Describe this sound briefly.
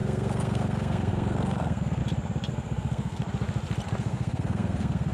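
Small motorcycle engine running as it is ridden over a rough dirt road.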